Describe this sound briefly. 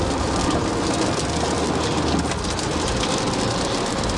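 Heavy rain hitting a car's windscreen and roof, many small drop hits heard from inside the moving car over a steady low rumble of tyres and engine on the wet road.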